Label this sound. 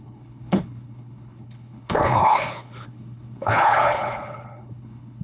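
human breath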